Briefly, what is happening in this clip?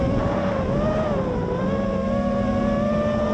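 Alien FPV quadcopter's brushless motors and propellers whining in flight, the pitch rising and falling with throttle.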